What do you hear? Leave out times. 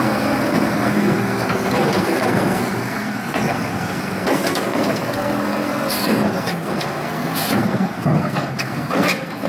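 Amrep automated side-loader garbage truck working its arm: the engine revs up and down several times to drive the lift, with repeated loud knocks and bangs as plastic wheeled carts are gripped, tipped into the hopper and set back down.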